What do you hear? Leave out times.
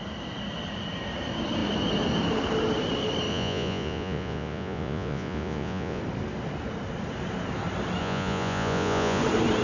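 Siemens Desiro Class 450 electric multiple unit pulling into the platform and running past close by. The rumble of wheels on the rails grows louder as the carriages pass, with a steady electric whine over it.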